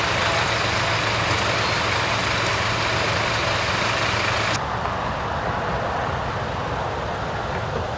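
Steady low hum of an idling vehicle engine, with a hiss above it that cuts off abruptly about four and a half seconds in while the hum carries on.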